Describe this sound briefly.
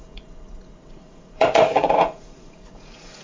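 Wooden spoon stirring chickpeas in a thick, wet mix inside a stainless steel pot, with soft scrapes and knocks against the pot.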